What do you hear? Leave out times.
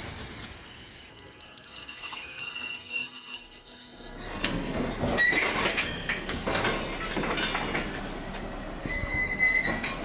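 Track-construction train hauled by a Wiebe diesel locomotive rolling past.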